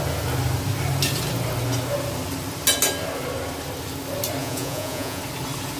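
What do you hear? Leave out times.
Pithas of palm pulp and rice flour deep-frying in oil in a steel wok, a steady sizzle. Now and then a metal slotted spoon clinks sharply against the wok as the pithas are turned and lifted out.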